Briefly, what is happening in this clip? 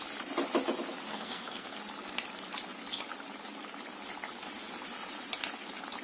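Battered sweet potato slices deep-frying in hot oil in a wok: a steady sizzle with frequent small pops and crackles.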